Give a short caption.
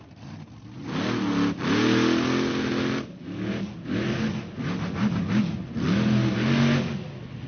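Monster truck engines revving hard in repeated bursts, the pitch climbing and dropping as the trucks accelerate, wheelie and race.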